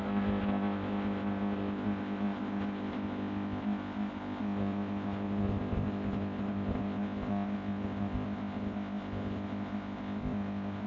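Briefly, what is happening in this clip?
Model airplane's engine running close to an onboard camera's microphone, loud and steady.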